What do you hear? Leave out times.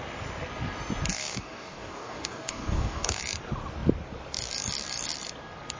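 Fly reel ratchet clicking in short bursts.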